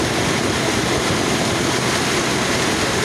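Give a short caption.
Massey Ferguson 7250 DI tractor's three-cylinder diesel engine running steadily under way on the road, heard from the driver's seat, its hum holding one pitch throughout.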